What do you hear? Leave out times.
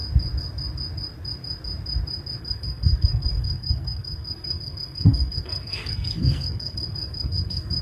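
A cricket chirping faintly in a steady, evenly pulsed high trill, over a low rumble of background noise.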